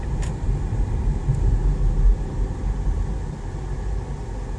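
Cabin noise of a Chevrolet Captiva SUV driving slowly in city traffic: a steady low engine and road rumble heard from the driver's seat, with a brief click about half a second in.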